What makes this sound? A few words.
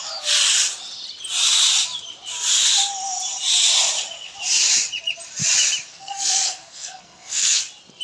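broom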